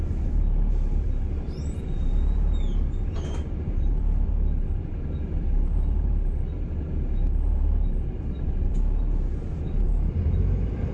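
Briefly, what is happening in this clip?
Volvo B7TL double-decker bus's engine and driveline heard from inside the passenger saloon while under way: a steady low rumble.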